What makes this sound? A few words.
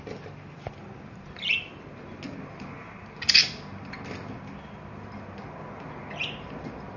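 budgerigar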